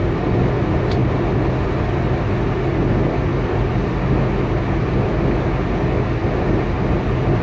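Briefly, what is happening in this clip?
Semi truck's diesel engine idling steadily, a low rumble with an even hum, heard from inside the cab.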